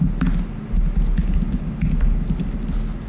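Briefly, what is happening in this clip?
Typing on a computer keyboard: irregular keystrokes, some louder than others.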